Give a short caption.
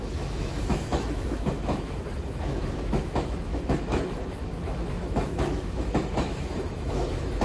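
Nankai electric commuter train running past over the station's points and curves: a rapid run of wheel clacks over rail joints and switches.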